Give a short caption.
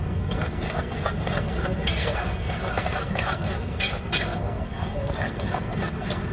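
A metal spatula stirring noodles in boiling water in a metal wok.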